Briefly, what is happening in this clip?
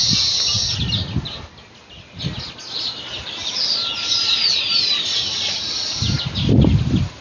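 A chorus of many small birds chirping, a dense tangle of quick falling notes.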